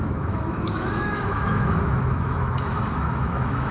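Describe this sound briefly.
Steady low rumble of road traffic on the bridge overhead.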